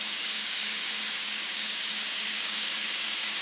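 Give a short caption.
Airbrush spraying water with a steady hiss of air, fed at low pressure by a homemade 12 V DC compressor pump run at 6 V, whose motor hums steadily underneath.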